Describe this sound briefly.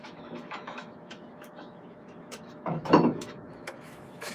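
Light clicks and a few short knocks of steel parts being handled and set against a metal lathe.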